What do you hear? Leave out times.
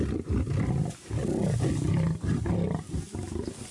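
A group of lions growling over food, a deep, rough, nearly continuous growl with short breaks.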